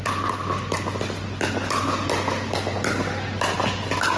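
Pickleball doubles rally: sharp pops of paddles striking the plastic ball and of the ball bouncing on the court, coming irregularly about every half second to a second, in a large indoor hall over a steady low hum.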